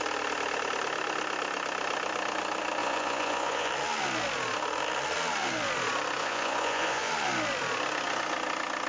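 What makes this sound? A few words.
diesel engine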